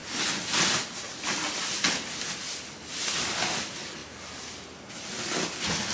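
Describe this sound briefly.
Plastic bag wrapping crinkling and rustling as a heavy amplifier is slid out of it.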